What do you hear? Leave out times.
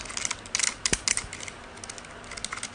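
Typing on a computer keyboard.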